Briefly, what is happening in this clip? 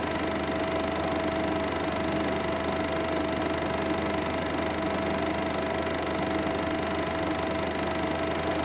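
Cine film projector running, its motor and film transport giving a steady mechanical whirr with a constant whine.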